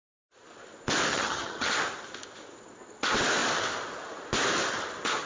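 Aerial fireworks bursting overhead: five sharp bangs at uneven intervals, each fading into a crackling hiss.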